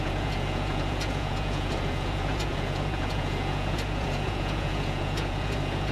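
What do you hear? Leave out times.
Tractor engine running steadily while driving a small square baler through its PTO shaft, with the baler's mechanism knocking in a regular rhythm as it picks up and packs hay.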